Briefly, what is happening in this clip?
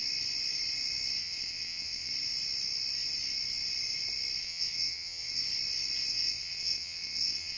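Summer evening chorus of crickets and grasshoppers: a steady, unbroken high-pitched chirring at two pitches, the higher one louder.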